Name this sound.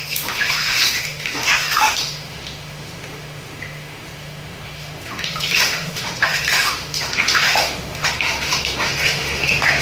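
bath water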